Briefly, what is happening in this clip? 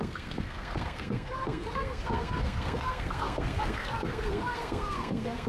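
Water rushing and splashing along the hull of a tandem Hobie kayak under way, with wind on the microphone.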